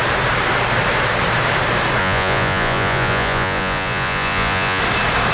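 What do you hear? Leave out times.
O-gauge model freight train rolling past on three-rail track: a steady rumble of metal wheels and the locomotive's electric motor, with a faint high whine over it.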